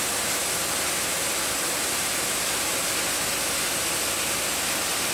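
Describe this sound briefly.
SACMI 32-punch compression moulding machine for plastic caps running, an even, steady hiss with faint steady hum tones under it.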